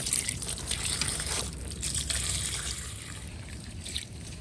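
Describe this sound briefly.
Water trickling from a clay jug into a metal pot and splashing as hands wash wild mushrooms in it. It comes in stretches.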